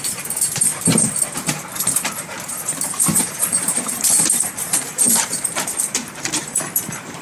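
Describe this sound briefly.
Several dogs playing rough on a wooden deck: claws clicking and scrabbling irregularly on the boards as they wrestle and chase, with a few short low grunts or bumps.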